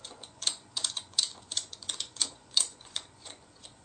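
Ratchet wrench clicking in quick, irregular strokes, several clicks a second, as a 13 mm nut is run onto an exhaust stud of a Kawasaki Vulcan 1500's cylinder head. The clicks thin out after about three seconds.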